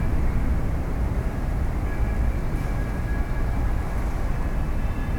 Sagres, Fortalesa
inside Fortalesas church-out strong wind